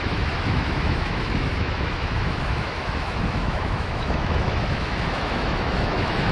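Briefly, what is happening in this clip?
Small surf breaking and washing up over shallow sand, heard as a steady rush, with wind buffeting the microphone.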